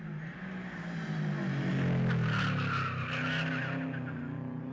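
A rally car's engine is driven hard through a street corner, loudest about two seconds in, with tyres squealing in the middle of the turn. The engine drops in pitch into the corner, then revs up again as the car accelerates away.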